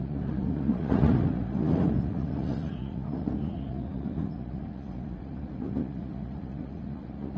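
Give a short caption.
Meitetsu local train running, heard inside the front car: a steady rumble of wheels on rail with occasional sharp knocks.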